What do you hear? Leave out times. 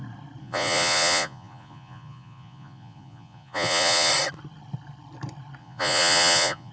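Barn owl chicks giving their rasping, hissing 'snoring' calls, the nestlings' food-begging call.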